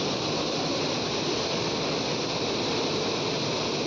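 Water spraying under pressure from a leaking pipe fitting on the water line, a loud, steady hiss and splash with no letup.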